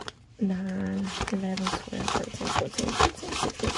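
Paper dollar bills rustling and snapping as they are thumbed through and counted by hand: a quick run of short crisp strokes from about halfway in.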